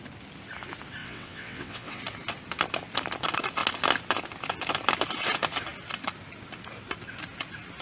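Sheep scraping at a sapling's bark with its head, a dense run of quick scratchy clicks starting about two seconds in and lasting some three seconds, faint overall.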